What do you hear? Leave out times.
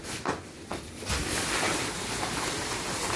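A fabric car cover rustling and sliding as it is pulled off a car.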